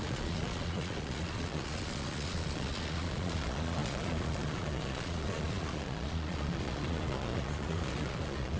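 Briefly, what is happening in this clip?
Freight train of tank cars, flatcars and boxcars rolling past close by: a steady, loud rolling noise of steel wheels on rail.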